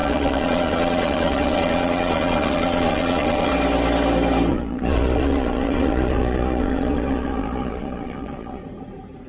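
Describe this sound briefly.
2020 Toyota Supra's turbocharged B58 inline-six, with a downpipe and stage 2 tune, cold-starting: a brief crank.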